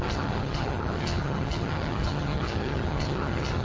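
Regular light ticking, about two ticks a second, over a steady low hum.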